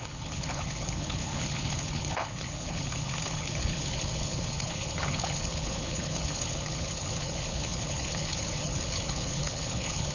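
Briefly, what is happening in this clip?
Sausage slices sizzling steadily in a frying pan. Over it come about a dozen sharp, irregular clicks of a kitchen knife striking a plate while dicing onion, mostly in the first two-thirds.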